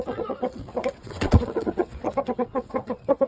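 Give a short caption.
Shamo gamefowl clucking.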